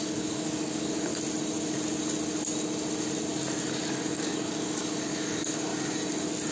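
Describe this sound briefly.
Spoonfuls of dosa batter sizzling as they deep-fry in hot oil in an iron kadai, with a few light clinks of a steel spoon against the pan and a steady hum underneath.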